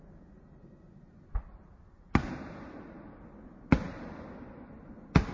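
Fireworks bursting overhead: four sharp bangs, a lighter one followed by three louder ones about a second and a half apart, each trailing off in a fading echo.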